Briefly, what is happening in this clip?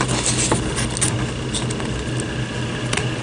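Scissors cutting slowly through medium-weight cardboard with a paper pattern taped on: a few separate crisp snips.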